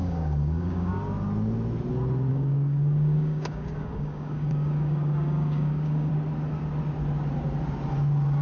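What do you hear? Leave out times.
Nissan 370Z's 3.7-litre V6 engine heard from the car.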